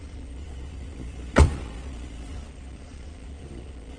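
A single heavy thump about one and a half seconds in, typical of a car door being shut, over a steady low hum.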